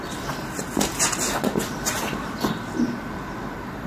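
A two-turn hammer throw's footwork heard as a quick run of sharp scuffs and taps from shoes pivoting on a concrete throwing circle. They are bunched between about one and three seconds in, over a faint steady outdoor background.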